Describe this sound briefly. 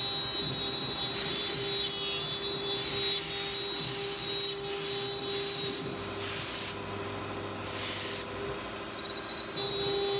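STM1325 CNC router's spindle running with a steady whine while its bit cuts into an MDF sheet.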